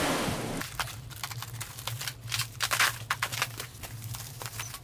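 A loud hiss cuts off under a second in, then scattered sharp clicks and clinks of metal parts and tools being handled during exhaust removal, over a low steady hum.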